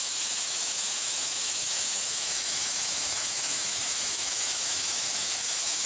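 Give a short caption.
South Falls waterfall plunging into its pool: a steady, hissing rush of falling water and spray.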